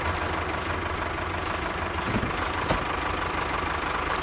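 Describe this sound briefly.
Steady engine running sound of the miniature tractor as it moves through the mud, unbroken, with a few faint clicks.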